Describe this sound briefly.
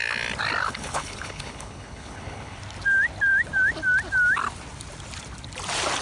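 Silver gulls squawking loudly over one another in a crowd, harsh overlapping calls with brief gaps, mixed with short runs of quick repeated higher notes.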